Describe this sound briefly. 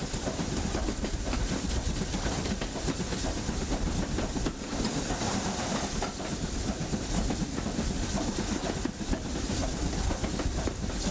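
Train hauled by a BR Standard Class 7 'Britannia' Pacific steam locomotive running along the line, heard from just behind the engine: a steady, loud mix of locomotive noise and carriage wheels on the rails.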